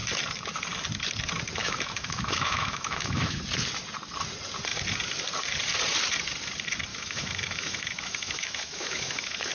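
A hiker's footsteps crunching through dry leaf litter and undergrowth, with irregular crackles and the rustle of leaves and twigs brushing past, and one sharper snap near the end.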